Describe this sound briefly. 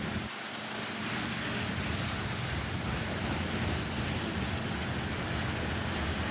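Union Pacific freight train passing close by.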